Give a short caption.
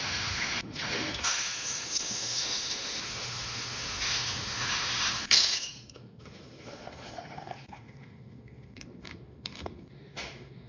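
Glass canning jars clattering and plastic wrap crinkling as a case of new jars is unpacked.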